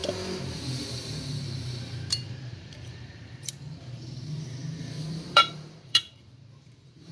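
Metal engine parts being handled: four sharp clinks and knocks of aluminium crankcase halves and tools, the two loudest close together near the end, over a steady low hum.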